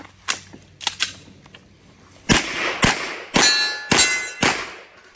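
A competition pistol firing six shots in quick succession, about half a second apart, after a few faint handling clicks. Several shots are followed by the ringing of steel popper targets being hit.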